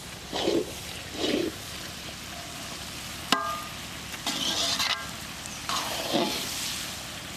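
Carrots and peas sizzling in a large metal wok while a long metal spatula stirs and scrapes through them in several short strokes. About three and a half seconds in there is one sharp metal clank that rings briefly.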